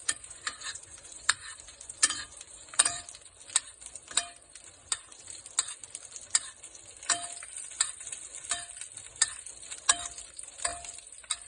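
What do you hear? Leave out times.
Steak frying in butter in a stainless-steel pan: a faint steady sizzle.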